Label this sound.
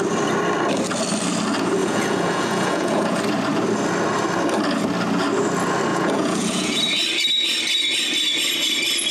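drill press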